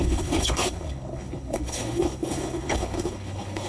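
Hands handling the scissor jack and tools in the foam tray of a spare tire well: scraping and rustling with a few sharp knocks, the loudest about half a second in.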